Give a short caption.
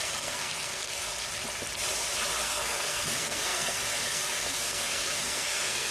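Raw mango pieces sizzling loudly as they are tipped into hot mustard oil in an iron kadai, a steady frying hiss.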